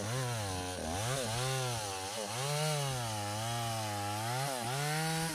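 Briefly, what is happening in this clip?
Stihl chainsaw running at high revs, its pitch rising and falling again and again as it cuts teak wood.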